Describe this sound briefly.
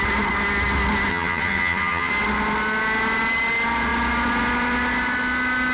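A 60cc two-stroke kart engine at racing revs.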